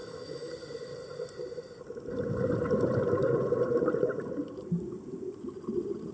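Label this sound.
diver bubbles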